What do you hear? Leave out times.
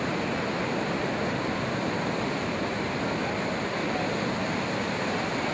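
Steady rushing wash of ocean surf breaking on the beach, an even hiss with no let-up.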